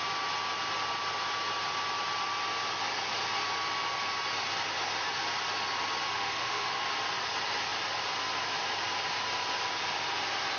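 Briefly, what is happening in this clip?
Homemade jet engine built from a car turbocharger with a cocktail-shaker combustion chamber, running at low power: a loud, steady rushing noise with a turbine whine that wanders in pitch.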